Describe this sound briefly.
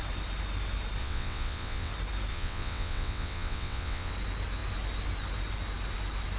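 Steady low hiss and hum of the recording with a faint, thin high whine.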